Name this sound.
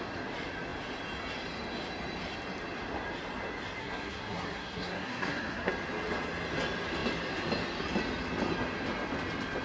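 freight train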